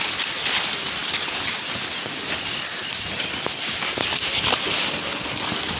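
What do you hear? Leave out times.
Pigs rooting through plastic rubbish: a steady rustling and crackling of litter.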